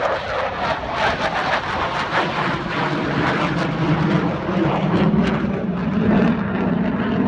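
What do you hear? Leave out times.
Fighter jet engine noise.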